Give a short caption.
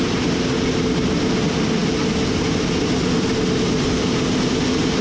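John Deere S790 combine running steadily while harvesting: a loud, even machine drone with a steady hum, as shelled corn streams from the grain-tank loading auger into the tank.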